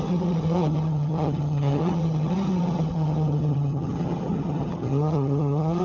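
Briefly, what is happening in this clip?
Renault 5 Turbo's turbocharged four-cylinder engine at full rally pace, heard from inside the cabin, its revs rising and falling through the gears.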